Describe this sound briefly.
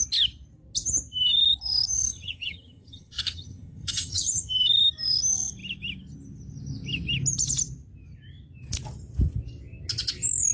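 Caged male blue flycatcher (tledekan) singing: a continuous run of short, high, sweet whistled phrases and quick trills, one after another with brief pauses.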